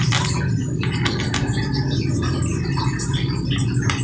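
Kitten crunching dry kibble: a quick, irregular run of small crisp crunches over a steady low hum.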